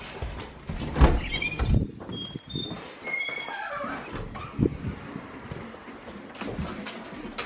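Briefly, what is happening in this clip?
Small pet dog whining and yipping at someone coming in the door.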